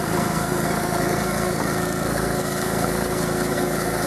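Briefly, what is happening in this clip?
Small Clinton engine of a 1952 AirCaps Sit'n Cut riding lawnmower running steadily while the mower cuts grass, its pitch holding level.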